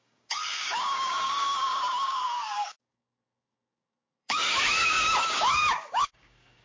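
Two loud screams of fright at a jump-scare. The first is long and held, dropping slightly in pitch over about two seconds. After a short silence a second scream wavers up and down and cuts off.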